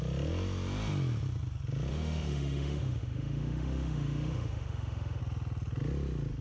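Yamaha WR450F's single-cylinder four-stroke engine revving in repeated surges, pitch rising and dropping several times, as the bike is ridden and pushed out of a mud hole.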